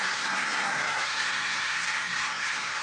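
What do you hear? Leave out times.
A crowd cheering and applauding in the background, a dense wash of clapping and shouts that greets the successful stage separation.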